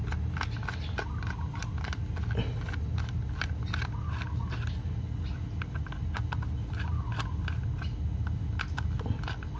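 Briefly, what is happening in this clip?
Small precision screwdriver working a screw inside the plastic battery compartment of a Logitech M235 wireless mouse: irregular sharp ticks and light scrapes of the metal tip against the screw and plastic, with the plastic shell being handled.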